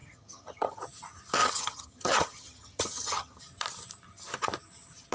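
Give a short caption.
Small metal trowel scooping and scraping soil and cow-dung manure around a metal pan as the potting mix is stirred together.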